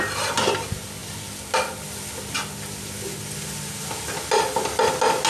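Metal ladle scraping and knocking against a coated cooking pot while a grated-coconut seasoning is stirred and fried, with a light sizzle between strokes. The strokes come in a few scattered scrapes, then a quick run of four near the end.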